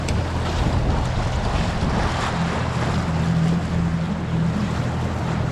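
Boat motor running steadily under way, a low, even hum, with wind noise on the microphone and water rushing past the hull.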